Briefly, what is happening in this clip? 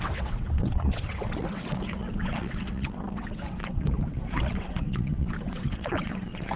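Kayak paddling: paddle blades dipping and water splashing and dripping in many short, sharp splashes over a low rumble.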